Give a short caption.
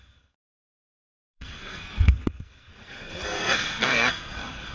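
Helmet-camera sound in three short clips cut apart by silence: low rumbling buffeting and knocks on the microphone, with a man's muffled voice over it.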